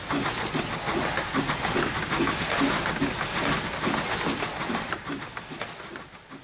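Train moving on rails: a rhythmic clatter of about two to three beats a second that fades away over the last couple of seconds.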